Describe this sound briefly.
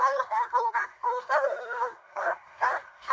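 Treeing Walker coonhounds barking treed at the base of a tree, the hound's signal that it has a raccoon up the tree.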